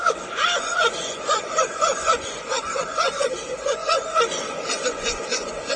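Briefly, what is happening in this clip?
A man laughing heartily, a rapid string of short laughs, played in reverse.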